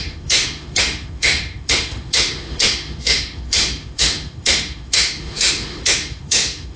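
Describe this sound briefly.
A flint-and-steel steel striker hitting the same edge of a small chert flake again and again.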